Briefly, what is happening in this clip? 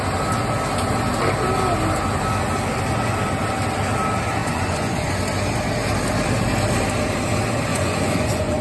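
Slurpee frozen-drink machine running with a steady mechanical hum.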